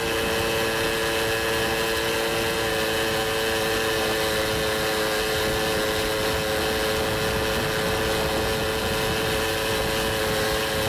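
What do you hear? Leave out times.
Small motor vehicle's engine running at a steady high speed, with wind rushing over the microphone.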